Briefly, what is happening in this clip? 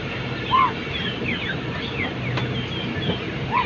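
Birds chirping: many short, quick calls, several birds at once, over a faint steady low hum.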